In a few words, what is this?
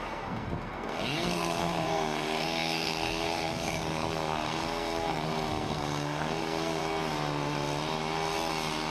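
chainsaw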